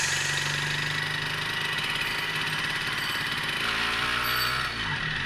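Motorcycle engine running with a steady low throb. Its pitch rises briefly about three and a half seconds in as the bike pulls away.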